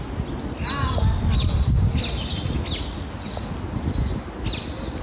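Small birds chirping again and again in short, high calls, over a low rumble that swells about two seconds in.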